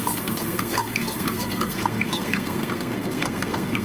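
A steel ladle scraping and clinking against a metal wok in many short strokes, stirring yogurt into a spiced onion-tomato masala that fries with a steady sizzle.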